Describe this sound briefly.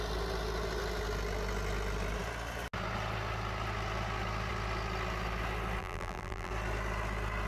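Heavy diesel engine of an earthmoving machine running steadily.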